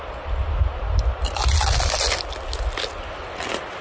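A person biting into and chewing a crusty bread roll close to the microphone, with crunching loudest about one and a half to two and a half seconds in, then lighter chewing crackles.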